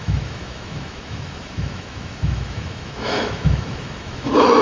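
A person breathing out hard twice near the end, the second breath the louder, over a few soft low thuds.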